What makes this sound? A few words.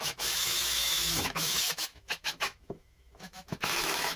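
cordless drill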